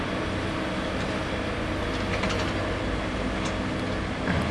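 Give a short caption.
Liebherr 924 Litronic long-reach excavator at work: its diesel engine and hydraulics run steadily, with a handful of sharp metallic knocks and clanks scattered through.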